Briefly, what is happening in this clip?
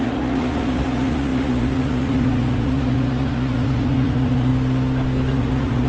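Outboard motor of a wooden fishing canoe running steadily at speed, a constant drone over the rush of water and wind.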